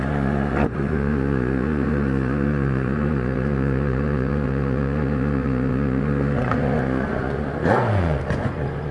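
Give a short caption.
Kawasaki Z1000's inline-four engine running at low, steady revs as the motorcycle cruises slowly, heard from the rider's seat with wind on the microphone.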